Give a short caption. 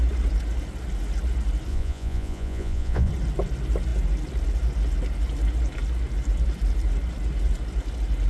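Red wine and cranberry sauce simmering and bubbling in a steel frying pan over hot embers, with a few soft knocks in the pan.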